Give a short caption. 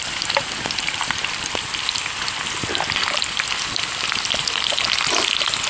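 Raw potatoes being cut into wedges with a knife on a wooden chopping board: scattered knocks and slicing sounds.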